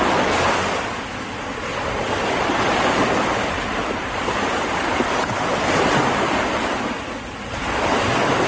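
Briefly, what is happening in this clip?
Small ocean waves breaking and washing up a sandy beach.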